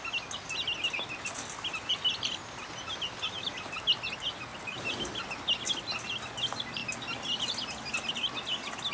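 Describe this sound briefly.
A brood of chicks peeping continuously with short, high, rapid cheeps while they feed.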